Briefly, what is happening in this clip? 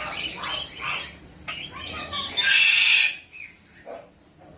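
Aviary birds calling.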